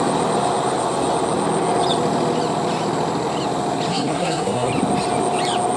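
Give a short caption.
John Deere 5045D tractor's three-cylinder diesel engine running steadily under load as it pulls through wet paddy mud on half cage wheels.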